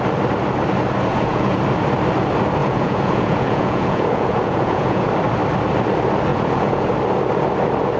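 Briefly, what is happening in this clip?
An Ilyushin Il-14's Shvetsov ASh-82T fourteen-cylinder, two-row radial piston engine and its propeller run steadily and loudly during a ground run, with the engine cowlings removed.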